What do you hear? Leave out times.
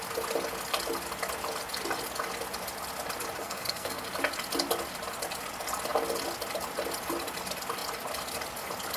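Steady rain falling on a tiled roof, a dense even patter with many small drop ticks.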